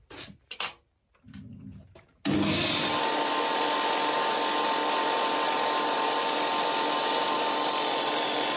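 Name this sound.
lathe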